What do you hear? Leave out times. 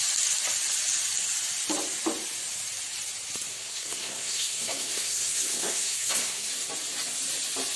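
Cubed potato, yam and raw papaya with ground spices sizzling in mustard oil in a kadai, the spices being fried before water goes in. A wooden spatula scrapes and turns them against the pan in short, irregular strokes over a steady sizzle.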